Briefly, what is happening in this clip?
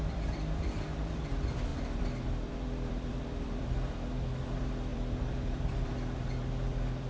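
Alexander Dennis Enviro200 bus engine running under way, heard from the rear of the saloon, with a steady whine from its cooling fan on top.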